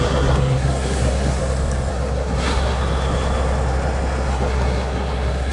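Fuel dispenser pumping diesel through the nozzle into a car's tank: a steady low pump hum with a hiss of flowing fuel. There is a short sharp hiss about five and a half seconds in.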